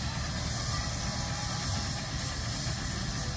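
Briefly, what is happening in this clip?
Steam traction engines in steam, giving a steady hiss over a low, even rumble.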